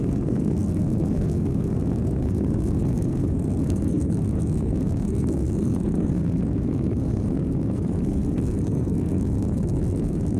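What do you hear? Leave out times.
Jet airliner cabin noise as the plane rolls along the runway: a steady, loud, deep rumble of engines and wheels heard from inside the cabin.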